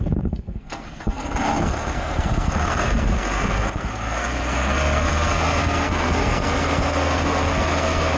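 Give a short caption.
Schwing BPA750 trailer concrete pump's engine starting up.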